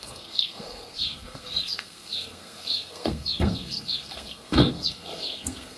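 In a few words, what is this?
wooden poles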